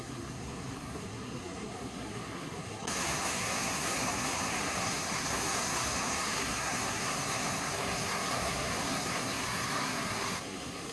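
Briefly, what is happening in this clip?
Steady rushing of whitewater rapids in a man-made rafting channel, with some wind on the microphone.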